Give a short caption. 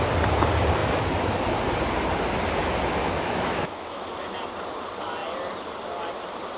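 Steady rush of river water flowing below a spillway.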